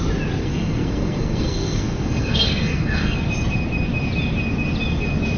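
Steady outdoor background noise with a few short, high bird chirps, and a thin steady high tone that starts about halfway through.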